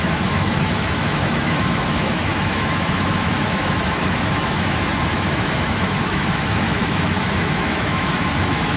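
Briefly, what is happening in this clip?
Industrial microwave sterilizer running.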